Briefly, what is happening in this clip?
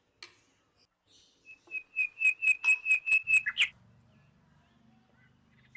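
Bird calls.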